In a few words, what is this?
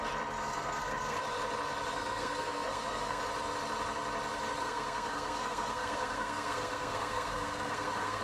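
bandsaw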